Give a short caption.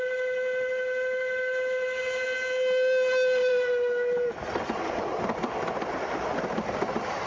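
Isle of Man Steam Railway Beyer Peacock 2-4-0T narrow-gauge steam tank locomotive working a train, its exhaust chuffs growing louder as it approaches.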